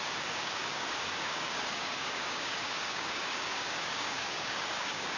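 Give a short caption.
Steady rain falling as an even hiss.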